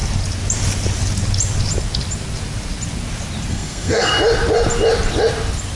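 A dog barking: a quick run of about six short barks about four seconds in.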